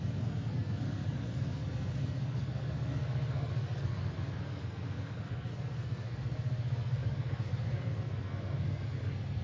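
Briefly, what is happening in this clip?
A train's engine runs with a steady low rumble under a continuous rushing noise of wind.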